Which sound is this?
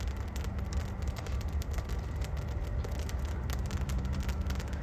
Sound effects > Natural elements and explosions
Static Snow
Recording of melting snow dripping off the roof of Neilson Library at Smith College in Northampton, MA. The melted snow was hitting a layer of snow on the ground, creating the static/popping noise. Recording taken with an iPhone.
winter, pop, crackle, static